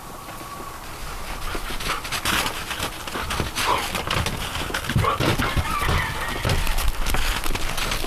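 Dogs panting and moving about, with a run of clicks and knocks that gets busier from about one and a half seconds in; the two sharpest knocks come about half a second apart past the middle.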